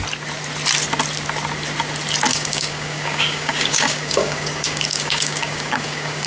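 Wet clay squelching in a potter's hands as it is squeezed and pressed over a pottery wheel head, in soft irregular squishes and taps, with a steady low hum underneath.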